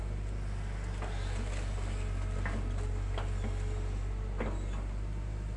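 Hitachi excavator's diesel engine running steadily, heard from the operator's cab, with a series of short sharp clunks as the boom, arm and bucket swing and dump a load of mud.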